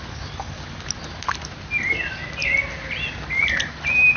Soundscapes > Nature
Rain falling into a puddle and birds in the background
Recorded with a Rode NTG microphone in my backyard during a light drizzle
argentina, birds, lluvia, pajaros, rain